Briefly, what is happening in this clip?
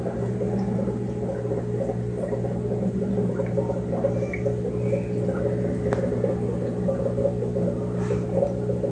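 A steady low electrical hum, as from a small motor or pump running, with a few faint soft clicks.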